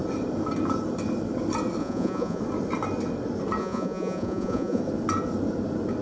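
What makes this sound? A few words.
tongs and pan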